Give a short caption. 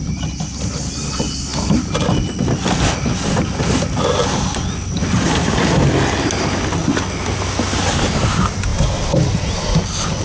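Small electric trolling motor humming steadily as the jon boat moves, with scattered knocks against the metal hull.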